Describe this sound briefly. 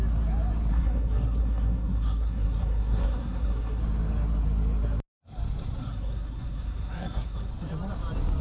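Engine and road noise inside a moving bus, a steady low drone.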